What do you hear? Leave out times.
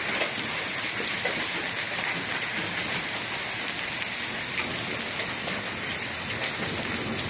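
Dime-size hail falling with rain, a dense, steady patter of stones hitting grass, stone and pavement. A few sharper single hits stand out here and there.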